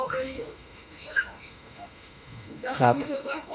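Steady high-pitched chirring of insects, with a few short vocal sounds over it, the loudest about two and a half seconds in.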